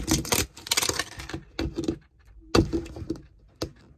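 Plastic wrapping crinkling and crackling as it is picked and peeled off a plastic Mini Brands capsule ball: a dense run of small crackles for about a second and a half, then a pause and a few more crackles.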